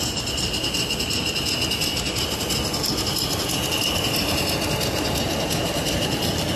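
Large-scale garden-railway model train rolling past on its track: wheels clicking over the rail joints, with a steady high-pitched tone and a low rumble throughout.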